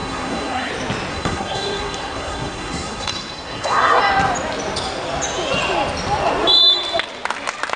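Indoor volleyball rally with players shouting and calling. About six and a half seconds in comes a short, shrill referee's whistle ending the rally, followed by a quick run of sharp claps and smacks.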